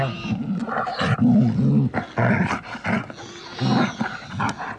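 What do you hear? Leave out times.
A dog snarling and growling in a fight with another animal, in ragged, irregular bursts.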